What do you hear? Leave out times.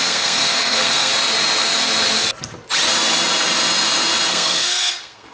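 Cordless drill boring holes into a wooden board.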